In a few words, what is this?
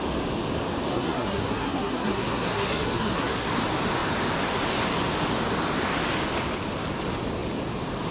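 ocean surf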